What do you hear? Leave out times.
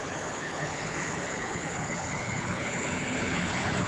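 Boeing 757-300's twin turbofans running up for the takeoff roll.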